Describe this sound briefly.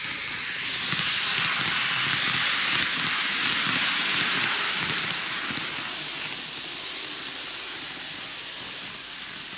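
TOMIX N gauge 733-3000 series model train running on plastic track.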